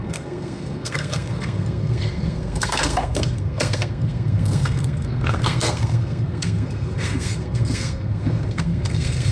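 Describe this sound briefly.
Water poured from a bucket onto a concrete base and trickling, amid scattered scrapes and knocks from a shovel in a sand pile and cement mortar work.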